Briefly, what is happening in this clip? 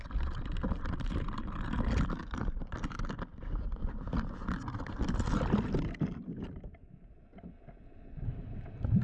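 Water noise picked up by a camera in the sea: irregular low surges and thuds.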